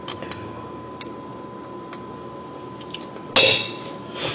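Metal spoon clicking lightly a few times against a plastic mixing bowl, then one sharp, loud clack of the spoon knocking the bowl with a brief metallic ring, as spice is tipped into flour.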